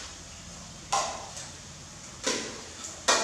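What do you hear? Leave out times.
A metal spoon clinking and scraping against a ceramic plate and a stainless steel cooking pot as food is spooned into the pot, a dozen or so separate sharp clinks.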